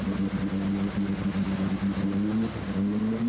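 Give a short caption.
Off-road 4x4's engine under load in deep swamp mud, revving up and down again and again while the wheels churn through mud and water.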